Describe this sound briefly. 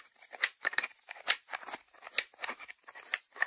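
Fingers tapping on the lid of a white ceramic salt dish.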